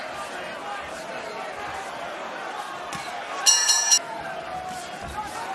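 Arena crowd murmur running steadily, with the boxing ring bell ringing briefly about two-thirds of the way through, a short high metallic ring that marks the change of rounds.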